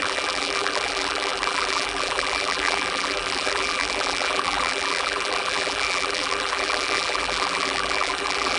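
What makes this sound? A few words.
blender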